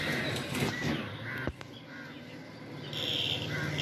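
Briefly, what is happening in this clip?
A flock of birds chirping and calling together, many short overlapping calls with no break.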